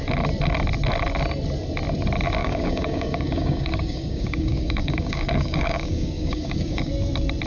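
A car driving, heard from inside the cabin: a steady low engine and road rumble with scattered short clicks and knocks, like interior rattles over the road surface.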